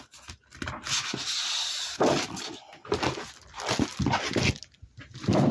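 Sheets of cardstock and their plastic wrapping rustling and rubbing as single sheets are pulled out and handled, with a few short sharp taps; the loudest rustle comes shortly before the end.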